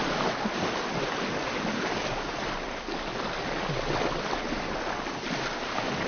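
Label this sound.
ocean waves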